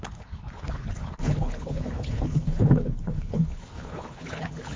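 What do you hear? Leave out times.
Kayak paddling: a double-bladed paddle dipping and splashing in the water, with short knocks of the paddle against the kayak, over wind buffeting the microphone.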